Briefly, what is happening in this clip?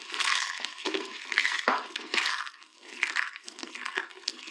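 Dry soap chips and thin soap slivers crushed and crumbled by hand: a dense crunching made of many small crackles. It comes in three long runs.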